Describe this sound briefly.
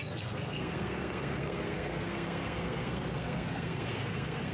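Motor scooter engines running steadily at low speed, a low hum over road and traffic noise.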